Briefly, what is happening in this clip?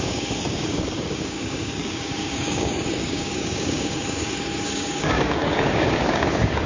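Steady engine noise.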